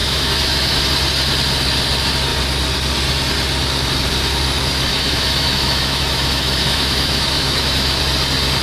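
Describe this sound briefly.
A light aircraft's engine running steadily in flight, heard inside the cockpit as a constant low drone with a hiss over it.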